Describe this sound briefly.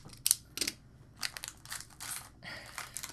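Foil wrapper of a 2016 Upper Deck Marvel Masterpieces trading-card pack crinkling as it is torn and peeled open by hand, an irregular run of sharp crackles.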